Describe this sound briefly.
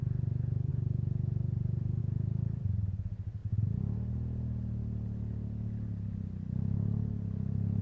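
A small engine running steadily, with its speed changing briefly a few times.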